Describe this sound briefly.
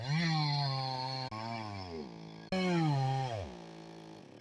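Petrol two-stroke chainsaw cutting through a fallen log, its engine revving up and down again and again as the chain bites and eases off.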